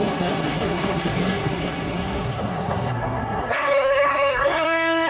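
A steady hiss over a low hum, then, a little over three seconds in, the three-tone horn of a vintage Swiss postbus sounds its tune: loud held notes stepping up and down in pitch.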